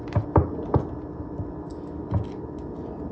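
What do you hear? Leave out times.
Light, scattered taps and handling noises, about five, of hands rolling a collard green leaf wrap on a wooden cutting board, over a faint steady hum.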